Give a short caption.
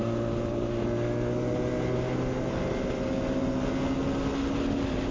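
BMW sport motorcycle's engine running steadily at cruising speed, with wind and road noise. Its pitch climbs slowly.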